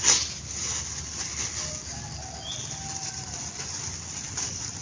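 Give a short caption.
Thin plastic bag crinkling and rustling in the hands as it is slipped over and wrapped around rose apple flower clusters, with sharp crackles now and then. Chickens call several times.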